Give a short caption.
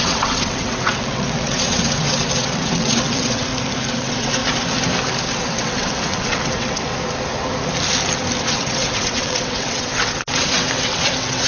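Egg omelette sizzling on a flat griddle, a steady hiss under a low hum, with a few light knocks of plastic containers and a spatula now and then.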